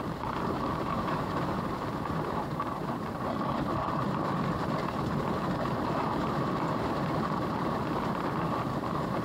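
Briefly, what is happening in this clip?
Storm wind and rain buffeting a parked SUV, heard from inside the cabin as a steady rushing noise.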